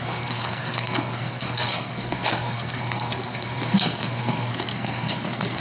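Puppies' claws clicking and pattering on a hardwood floor as they scamper and play: faint scattered ticks, with a sharper click about three and a half seconds in.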